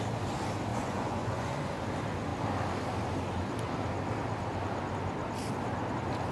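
Steady rumble of road traffic mixed with the low, even hum of a diesel locomotive idling before it departs.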